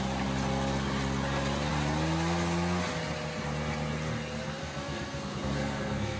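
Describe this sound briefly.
Snowmobile engine running under way, its pitch climbing as it accelerates and dropping back several times.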